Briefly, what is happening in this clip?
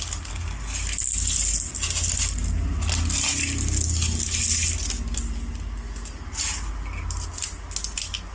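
Small clear plastic bags crinkling as they are handled and opened, with plastic beads clicking and spilling out of them, in many short bursts.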